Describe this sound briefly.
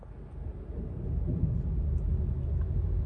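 Low engine rumble of a Mercedes-Benz city minibus driving slowly past close alongside, heard from inside a car; it swells and eases off.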